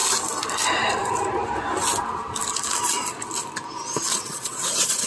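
Plastic wrap being torn open and peeled off a watercolor paper pad, a faint crinkling with many small crackles.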